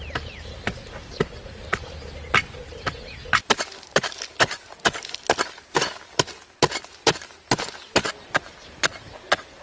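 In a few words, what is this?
digging tool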